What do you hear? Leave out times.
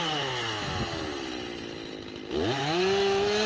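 Stihl MS 271 two-stroke chainsaw cutting through a fallen log under load, its engine pitch sagging and recovering as the chain bites.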